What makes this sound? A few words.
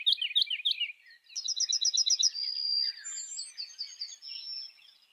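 bird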